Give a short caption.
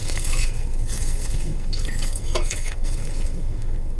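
Light clicks, clinks and rustles of a takeout bento container and utensils being handled after a meal.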